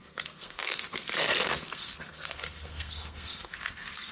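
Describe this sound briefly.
Velcro straps on a fishing rod holdall being ripped open: three loud rips, with rustling and clicking of the bag and rods in between.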